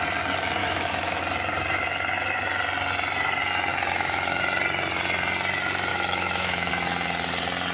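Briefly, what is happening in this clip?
Belarus tractors' diesel engines running hard under load as they tow a stuck tractor through mud, a loud steady clattering drone whose pitch rises and falls a little.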